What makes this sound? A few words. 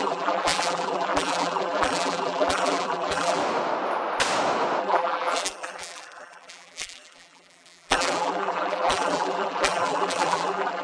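handgun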